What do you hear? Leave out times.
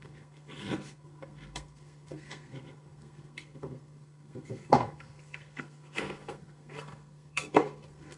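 Carbon-steel Mora Companion knife cutting and scraping into a pine block: irregular crisp cuts and scrapes of the blade in the wood.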